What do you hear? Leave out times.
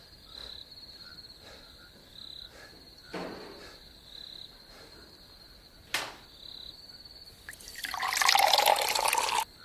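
Crickets chirping steadily in a quiet room at night, with a few sharp knocks of a glass on a table.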